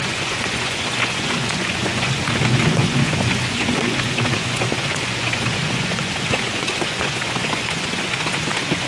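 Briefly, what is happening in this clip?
Rain falling on a pond's surface: a quiet, steady hiss made of many small drops ticking on the water.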